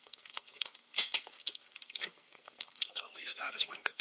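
Close-miked chewing and wet mouth sounds of a person eating sauce-covered chicken wings: irregular smacks, sticky clicks and crackles.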